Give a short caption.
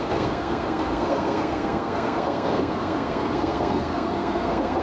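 Running noise inside a JR West 113-series motor car (MoHa 113) at speed: a loud mix of motor and running-gear noise, with wheels clattering over rail joints.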